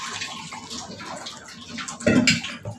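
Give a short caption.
Silicone spatula folding flour into wet cake batter in a bowl: a continuous soft, wet squelching and scraping.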